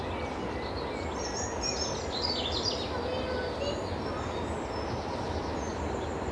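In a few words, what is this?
diesel locomotive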